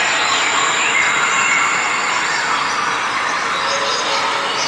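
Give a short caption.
Steady outdoor background noise with faint bird chirps through it.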